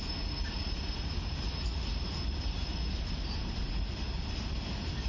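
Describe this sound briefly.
Indian Railways freight train approaching slowly: a steady low rumble from the locomotive and wagons, with a thin, high wheel squeal held throughout.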